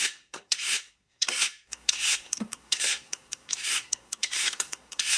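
Vegetable peeler scraping along a vegetable in short repeated rasping strokes, about two a second, with light clicks between them.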